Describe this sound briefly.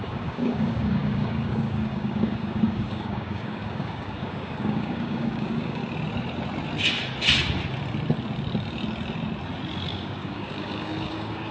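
El Insurgente electric interurban train running slowly along the viaduct into a station, a steady low rumble.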